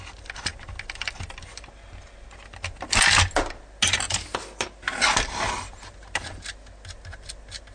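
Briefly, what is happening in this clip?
Small plastic and metal RC car parts being handled and fitted by hand: irregular clicks, taps and light rattles as needle-nose pliers and a screwdriver work a ball stud into a shock-absorber mount.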